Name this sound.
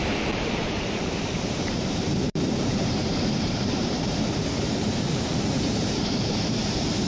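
stream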